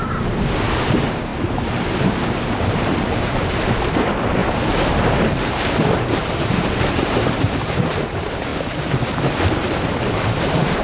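Steady wind buffeting the microphone over the rush and splash of water along the hull of a moving boat.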